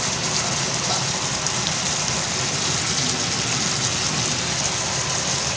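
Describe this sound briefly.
Okra (bhindi) sizzling in a hot pan, a steady frying hiss, over a low steady rumble.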